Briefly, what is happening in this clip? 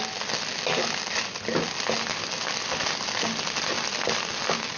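Cooked rice sizzling as it is stir-fried in oil, a wooden spatula tossing and scraping it around the pan with many small ticks and scrapes over a steady hiss. The rice is being fried until the grains shrink and turn slightly crisp.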